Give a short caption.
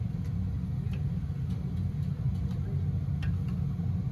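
Steady low roar of a gas burner under a large iron tawa, with onions sizzling in oil on the griddle and a few sharp clicks and clinks.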